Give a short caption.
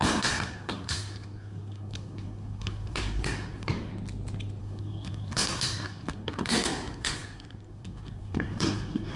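Kinder Joy egg's foil-plastic wrapper crinkling and tearing as it is peeled off by hand, with sharp plastic clicks and snaps as the egg is split open. A steady low hum runs underneath.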